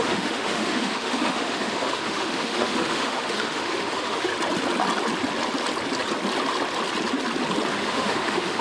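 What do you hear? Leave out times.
A small, muddy river's current rushing and babbling past fallen logs at the bank, a steady sound of flowing water.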